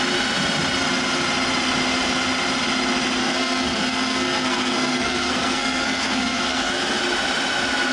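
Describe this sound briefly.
Welding arc on a steel exhaust bracket.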